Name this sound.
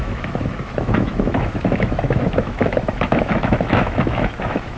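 horse hooves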